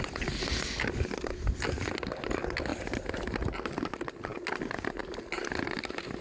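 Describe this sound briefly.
Ice skates gliding and scraping over thin, clear new lake ice, with continuous crackling and clicking from the ice and blades.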